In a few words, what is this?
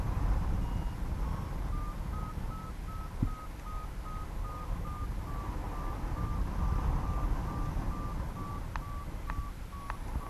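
variometer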